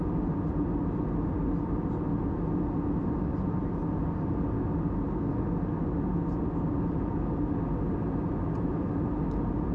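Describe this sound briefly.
Steady cabin noise inside an Airbus A320neo airliner, an even engine and airflow rush with a constant low hum.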